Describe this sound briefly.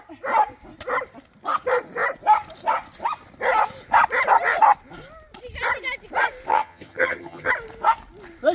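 A dog barking rapidly, over and over without a pause, with people shouting over it.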